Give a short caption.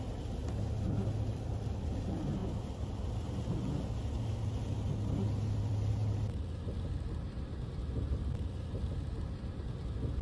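Steady low rumble of a moving truck heard from inside the cabin: engine drone and road noise.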